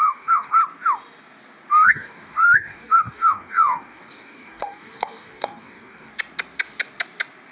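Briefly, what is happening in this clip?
Alexandrine parakeet whistling: three runs of clear, wavering notes that glide up and down.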